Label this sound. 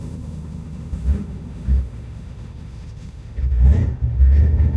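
car engine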